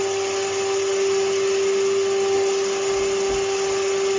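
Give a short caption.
Numatic Henry cylinder vacuum cleaner running steadily, its motor giving a constant whine.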